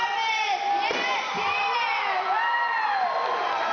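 Loud cheering and shouting from a crowd of young voices, with long high-pitched screams that rise and fall about once a second.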